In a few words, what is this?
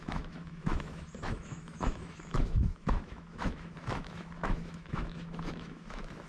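footsteps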